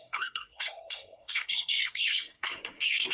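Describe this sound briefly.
A flock of budgerigars chirping and warbling. Short, separate chirps come first.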